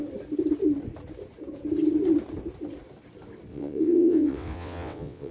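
Racing pigeons cooing in the loft: three low coos about two seconds apart.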